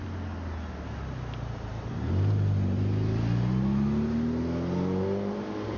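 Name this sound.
car engine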